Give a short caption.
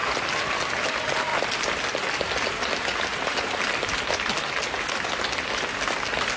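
Large arena audience applauding steadily, a dense clapping that holds at an even level throughout.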